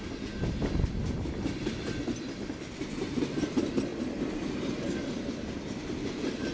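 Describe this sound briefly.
Freight cars of a long mixed freight train rolling past.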